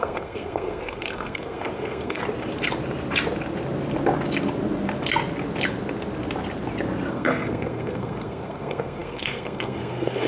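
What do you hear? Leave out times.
Close-miked chewing of raw salmon slices dipped in a grainy chili seafood sauce: wet mouth sounds with many sharp, irregular smacks and clicks.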